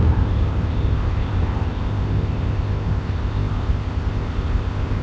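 Steady road traffic noise from cars on a multi-lane city street, heavy in low rumble.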